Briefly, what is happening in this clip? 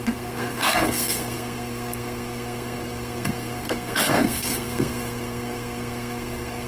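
Rotary cutter slicing along a ruler through fabric strips with foundation paper on top.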